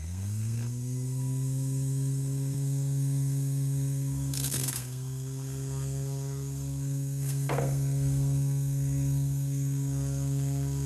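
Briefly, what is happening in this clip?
Handheld mini spray fan's small electric motor and plastic blades: switched on with a click, spinning up with a rising hum, running steadily.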